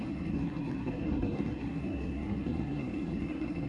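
CFMOTO 450SS's parallel-twin engine running at a steady, even pitch under way, with a low wind and road rumble beneath it.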